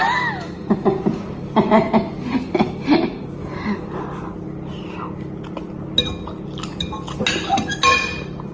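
A metal fork clinking and scraping against a ceramic bowl while instant noodles are eaten, with slurping and chewing. A few sharp, ringing clinks come in the second half.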